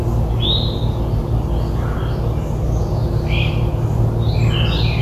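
Wild songbirds chirping in short phrases, busiest near the end, over a steady low hum.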